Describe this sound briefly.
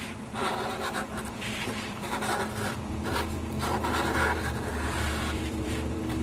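Glue pen tip scratching and dabbing along a thin paper cut-out on a cutting mat: faint, irregular strokes like writing.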